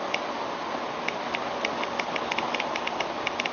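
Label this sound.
vape mod button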